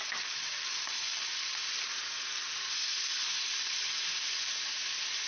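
Ground beef, mushroom, onion and pepper sauté sizzling in a frying pan as diced tomatoes are stirred in with a spatula. A few knocks of the spatula on the pan come in the first second, and the sizzle grows a little louder about three seconds in.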